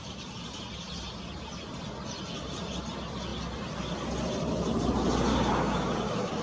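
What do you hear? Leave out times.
Steady road traffic noise.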